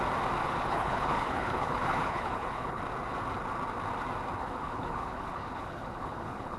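Cabin noise of a Škoda Rapid 1.6 MPI driving down a winding hill road, its engine and tyre noise picked up by a dashboard camera's microphone as a steady, loud rushing hiss.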